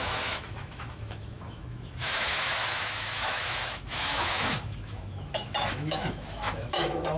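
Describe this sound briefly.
Red-hot steel knife blade, forged from an old chainsaw, quenched in a trough of water.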